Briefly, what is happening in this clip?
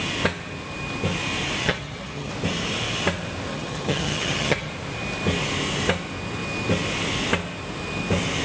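Automatic roll-to-roll flat screen printing machine running through its print cycle.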